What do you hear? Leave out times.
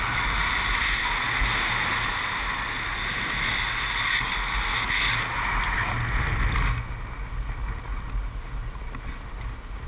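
Airflow rushing over the microphone of a camera on a paraglider in flight: a steady wind roar and hiss.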